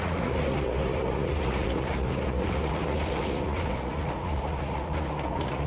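La Coudre–Chaumont funicular car running along its track: a steady rumble of steel wheels on the rails, with a few faint, irregular clicks.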